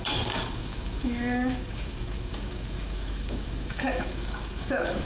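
Red curry paste, shallots and lemongrass frying in oil in a pan, a faint steady sizzle. A few sharp clicks and knocks come over it, the loudest about a third of a second in and two more near the end.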